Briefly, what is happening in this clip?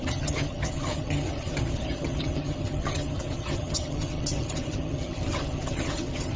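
Hands kneading a soft yeast dough in a bowl: faint, irregular pats, squishes and small soft knocks as the dough is pressed and turned.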